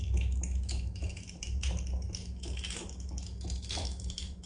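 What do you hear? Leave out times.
LEM 5 lb vertical sausage stuffer being hand-cranked, forcing ground pork bratwurst meat into the casing: irregular squelching, crackling and small clicks. A steady low hum sits underneath.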